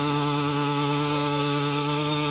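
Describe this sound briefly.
A small engine running steadily at an even speed.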